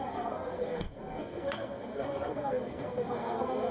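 A large knife chopping into a big bhetki fish on a wooden log block: one loud chop about a second in, with two lighter knocks near the start and shortly after, over continuous background chatter.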